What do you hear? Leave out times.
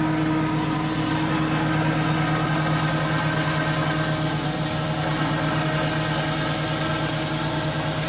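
Hydro jetter running while its high-pressure nozzle sprays inside a sump pump drain line, a steady engine-like drone that sounds like a boat in the water. In the latter part its pitch drops and recovers a couple of times.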